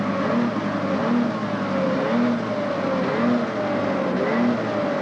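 A snowmobile engine running, its pitch sagging slowly and picking back up in a pulse that repeats about once a second.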